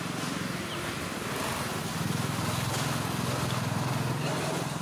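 An engine running steadily in the background, its low hum growing louder about two seconds in.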